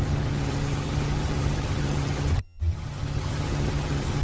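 Steady electrical mains hum with hiss from the recording. It cuts out completely for a moment a little past halfway, then fades back in over about a second.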